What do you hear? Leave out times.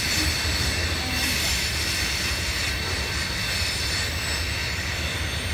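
Freight train cars rolling on the rails with a steady high-pitched wheel squeal, slowly getting quieter as the train moves off.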